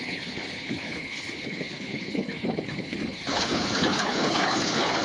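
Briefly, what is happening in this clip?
Bulldozer working.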